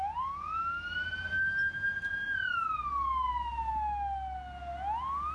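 Ambulance siren wailing. Its pitch climbs quickly, holds high, then slides slowly back down, and the cycle repeats about every five seconds over a low rumble.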